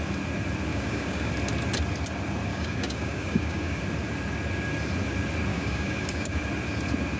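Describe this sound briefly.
Keys jangling and small metal clicks from a 2015 Chevrolet Silverado ignition lock cylinder being turned with its key and worked out of the steering column, over a steady background hum.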